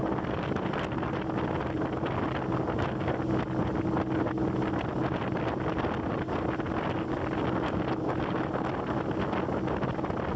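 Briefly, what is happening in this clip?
Small motorboat running at cruising speed: a steady engine hum under the rushing hiss of the wake spray, with wind buffeting the microphone.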